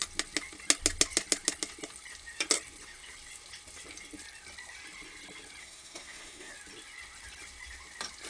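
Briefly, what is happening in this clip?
Kitchen knife chopping fresh coriander and green chilli on a plastic cutting board.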